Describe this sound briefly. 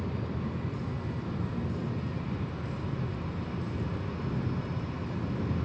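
Steady road and engine noise heard inside a moving car's cabin, mostly a low rumble.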